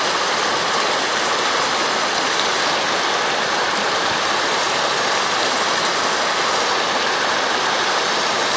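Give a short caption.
Small mountain stream flowing over rocks with a steady rushing.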